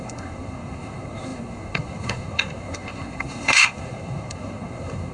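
Small clicks and fiddly handling of a wire connector and a lithium-polymer pouch battery as a charger board's lead is pushed onto the battery's wires: a few faint ticks, then one louder sharp click about three and a half seconds in.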